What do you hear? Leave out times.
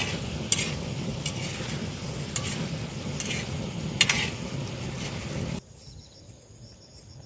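Meat and vegetables sizzling in a round black griddle pan, with metal tongs and scissors clacking against it several times.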